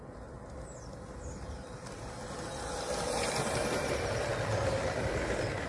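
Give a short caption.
Small battery-electric model locomotive and its coaches running along garden-railway track, louder as the train nears the camera and passes close by.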